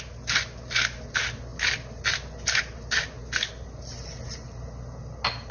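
Salt being dispensed into a pot of soup from a salt dispenser in a run of short, evenly spaced strokes, a little over two a second, that stop about three and a half seconds in; a single click follows near the end.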